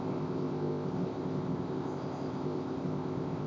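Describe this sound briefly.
Kintetsu electric commuter train standing at the platform, its onboard equipment giving a steady hum.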